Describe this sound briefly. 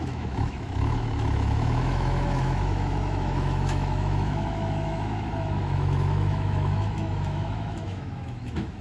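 Farm tractor's diesel engine running under load as it pulls a disc plough through dry soil, a steady drone that swells and eases as the tractor works back and forth.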